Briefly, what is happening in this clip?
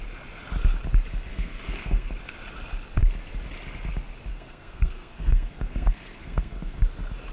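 Kayak paddling: double-bladed paddle strokes splashing and dripping in the water, with irregular low thumps and clicks from the paddle and the plastic kayak hull.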